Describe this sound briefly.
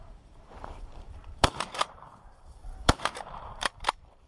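Beagles baying on a rabbit's trail.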